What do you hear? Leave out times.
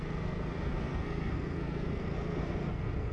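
Motorcycle engine running steadily while riding at low road speed, with wind rush.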